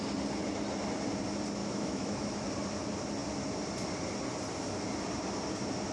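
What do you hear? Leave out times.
MTR M-Train electric multiple unit running between stations, heard from inside the car: a steady rumble of wheels on the track with a continuous high whine.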